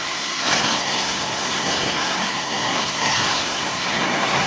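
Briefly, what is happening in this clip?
Oxy-acetylene torch flame hissing steadily as it heats a wrapped steel collar.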